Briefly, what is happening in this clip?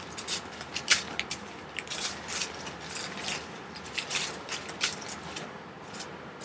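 Small plastic zip bags of diamond-painting drills crinkling and rustling as they are pulled from a larger plastic bag and laid out.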